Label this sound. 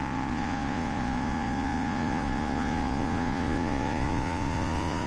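drone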